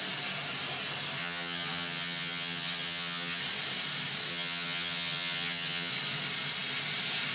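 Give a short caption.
Glass lathe burner flames giving a steady rushing hiss.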